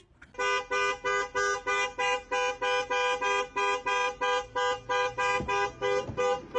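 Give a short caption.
Car horns honked by dogs pressing on the steering wheel. One horn gives a short blast.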